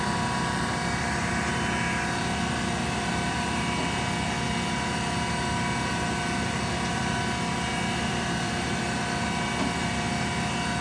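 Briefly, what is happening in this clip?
Mazak VCN510C vertical machining center powered up and running, a steady machine hum with several steady tones throughout.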